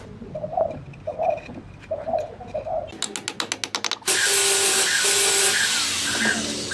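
A dove cooing repeatedly in short phrases. About three seconds in, a quick rattle of clicks runs for about a second, followed by a louder steady scraping hiss lasting about three seconds.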